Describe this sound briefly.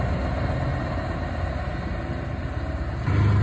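Heavy semi-truck diesel engines pulling away and passing close by one after another, each rising and falling in a low swell of engine noise.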